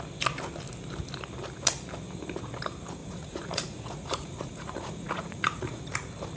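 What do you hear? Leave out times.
Close-miked chewing and biting of a crispy fried-chicken and cheese burger: irregular crunchy bites and wet mouth sounds. A steady low hum runs underneath.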